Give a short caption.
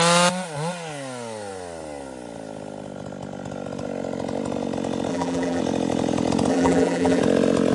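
Ported Husqvarna 51 two-stroke chainsaw with a hand-filed .325 chain cutting through soft pine, holding high revs steadily through two long cuts with a brief dip in revs between them.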